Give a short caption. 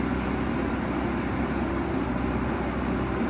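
JCB backhoe loader's diesel engine running steadily while the backhoe loads a tipper truck, a constant drone with a hum that comes and goes. A few short sharp knocks stand out.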